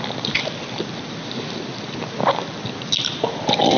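Close-miked chewing of a mouthful of food, with soft, sparse wet mouth clicks. Near the end come louder, denser sounds as she drinks from a glass.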